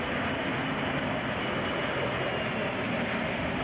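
Jet airliner's engines running on the runway: a steady rushing noise with a faint high whine.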